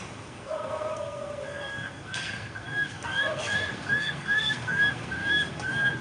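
An animal calling. First comes one held call of about a second and a half, then a run of short high calls, each rising and falling, at about two a second.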